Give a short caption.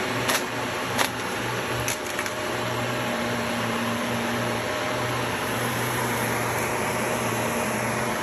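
Shark upright vacuum cleaner running steadily over carpet.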